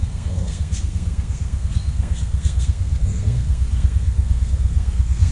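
Steady low rumble of wind buffeting the microphone, with a few faint high bird chirps and soft rustles.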